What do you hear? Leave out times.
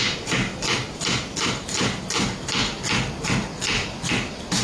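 Kitchen knife chopping celery on a wooden cutting board.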